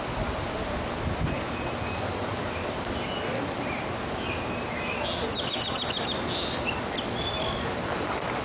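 Small birds chirping over a faint steady outdoor hiss, with a quick run of about six high chirps a little past the middle and a single soft thump about one and a half seconds in.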